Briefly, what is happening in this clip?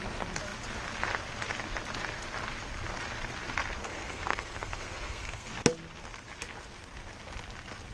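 Mountain bike rolling over a dirt and stone trail: tyres crunching and crackling on the loose surface.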